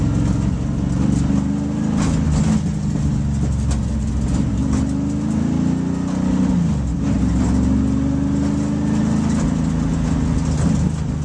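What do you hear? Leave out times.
The LT1 V8 of a 1994 SCCA World Challenge Camaro race car heard from inside the cockpit.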